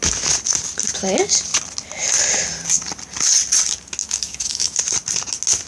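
Crinkling and rustling of a sticker packet wrapper and stickers being handled: a quick irregular run of crackles, with louder crinkles about two and a half and three and a half seconds in.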